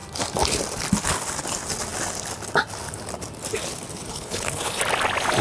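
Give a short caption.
Thin tissue-paper wrapping rustling and crinkling without a break as it is pulled away from a statue.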